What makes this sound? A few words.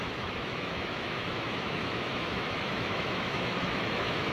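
rain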